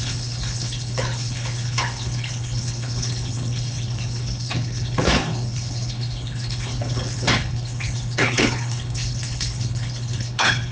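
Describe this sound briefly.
Country fried steaks frying in oil in a pan, a steady sizzle over a constant low hum, broken by several sharp clinks and knocks of a utensil against the pan.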